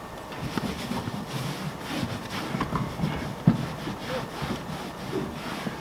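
Scrubbing a car's interior surfaces: quick back-and-forth rubbing strokes, about three a second, with a light knock about halfway through.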